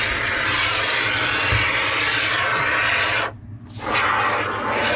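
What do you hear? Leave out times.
Foam gun dispensing black expanding foam: a loud, steady hiss with three short breaks.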